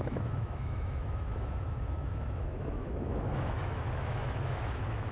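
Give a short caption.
Wind rushing over the camera's microphone in paragliding flight: a steady low rumble of airflow noise.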